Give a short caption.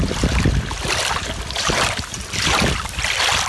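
Choppy lake water lapping and splashing against the shore, with wind buffeting the microphone.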